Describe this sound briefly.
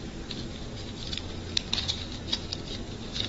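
Small plastic zip-lock bags of diamond-painting rhinestones being picked up and handled, giving faint, scattered plastic crinkles and ticks as the loose stones shift inside.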